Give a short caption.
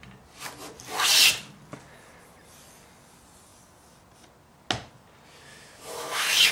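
No. 6 hand plane taking short strokes on the edge of a maple panel, cutting a chamfer.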